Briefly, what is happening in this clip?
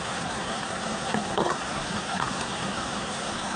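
Steady rushing and gurgling of water swirling down a whirlpool vortex, with a steady mechanical hum underneath. A few brief sharp sounds cut in.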